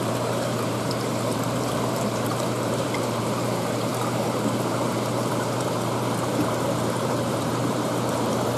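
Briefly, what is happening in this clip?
Seawater trickling and running steadily through a live-bait tank, with a steady low hum underneath.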